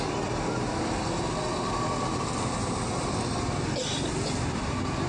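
A line of cars driving slowly past one after another, engines running and tyres on the road. There is a sharp click about four seconds in.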